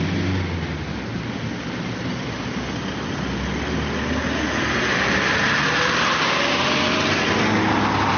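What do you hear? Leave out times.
Road traffic: a steady hum of passing cars.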